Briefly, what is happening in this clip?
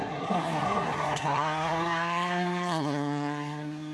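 Rally car engines running hard at high revs, the pitch rising and stepping down at each gear change as the cars accelerate along the stage.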